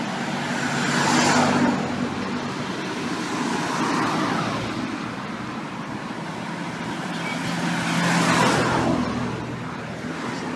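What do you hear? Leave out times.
City street traffic: about four cars pass one after another, each swelling and fading as it goes by, over a low steady engine hum.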